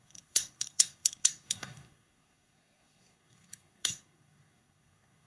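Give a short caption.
Sharp clicks and snips from hand tools working electrical wire, in five short clusters of several quick strokes each, over a faint steady low hum.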